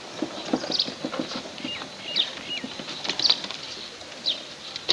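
Milk squirting in short, irregular spurts into a small metal pot as a cow is hand-milked.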